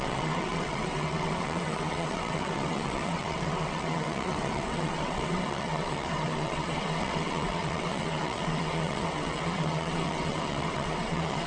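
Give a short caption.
Gas torch flame burning steadily against a painted board: a continuous rushing noise with a low hum beneath it, unbroken throughout.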